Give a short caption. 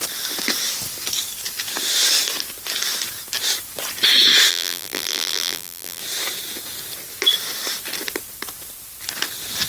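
A mouthful of Pez fizzy sweets being chewed with the mouth closed: scattered small crunches and wet mouth clicks.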